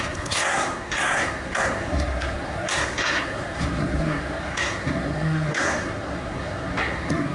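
Irregular sharp metallic clanks and knocks, about ten in all, from a steel beam tilt ramp and the CAT 272D skid steer sitting on it as the ramp is raised toward the tipping point. A low machine hum comes and goes underneath.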